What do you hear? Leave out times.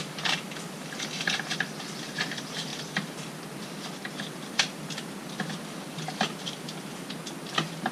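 Plastic interior door-trim pieces of a 1996 C4 Corvette being handled and worked loose by hand, making scattered, irregular light clicks and taps as the switch bezel is pried and slid out of the door panel.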